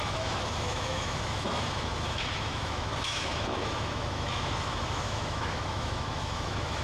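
Ice hockey play on a rink: a steady low rumble with a handful of sharp clacks and scrapes of sticks, puck and skates on the ice, the loudest about one and a half seconds in.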